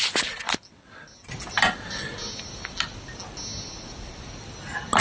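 Handling noise from a model jet engine built from aluminium beverage cans: scattered light clicks and rustles, with a louder cluster of clicks near the end. There is no steady running sound; the model is being handled, not run.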